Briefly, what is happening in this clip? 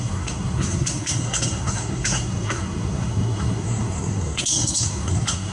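Long-tailed macaque chewing crunchy food: irregular sharp crunching clicks.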